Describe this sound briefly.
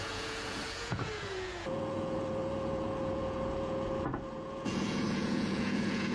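Electric chainsaw cutting a wooden beam.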